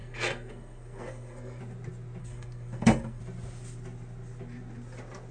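The metal lid of a 1935 Maytag 30WP wringer washer being lifted off the tub and handled, with one sharp clank just after two and a half seconds in, over a steady low hum.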